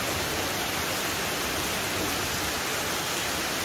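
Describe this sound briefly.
Rain falling steadily on trees and foliage: a dense, even hiss that holds without a break.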